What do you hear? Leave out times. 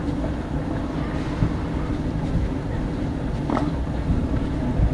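Wheeled suitcase rolling over a hard terminal floor: a steady low rumble with a few faint clicks, over the background noise of a busy hall.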